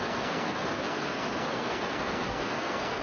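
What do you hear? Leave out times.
Fast, shallow mountain stream rushing over stones, a steady rush of white water.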